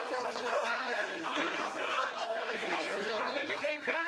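Speech only: several men's voices talking over one another in a crowded room, as loud, overlapping chatter.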